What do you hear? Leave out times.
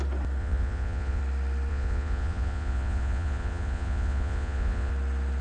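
Gehl 5635DX skid steer loader's engine running steadily just after start-up, while its loader arms lift and lower the bucket. A few short knocks and clunks sound over the engine.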